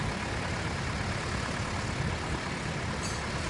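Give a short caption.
Small narrow-gauge diesel locomotive's engine idling steadily while the loco sits on a hand-pushed turntable, with a few short sharp knocks.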